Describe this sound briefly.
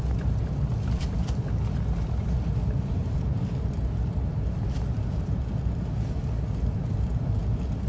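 Car interior road and engine noise while driving: a steady low rumble heard from inside the cabin.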